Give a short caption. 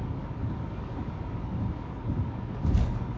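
Steady road and engine rumble inside a car's cabin at highway speed, with a faint steady whine underneath. A few brief sharp knocks come through, four in all, spread over the stretch.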